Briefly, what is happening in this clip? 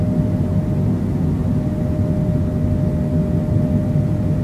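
Steady jet-engine and airflow noise heard inside a Boeing 767's cabin beside the wing, with a steady mid-pitched hum over it and no change throughout.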